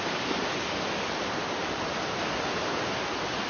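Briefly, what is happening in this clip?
Breaking ocean surf and churning whitewater, a steady dense wash of noise that never lets up.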